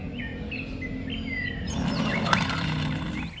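Small birds chirping in short, repeated calls, over a low steady hum, with a couple of faint clicks.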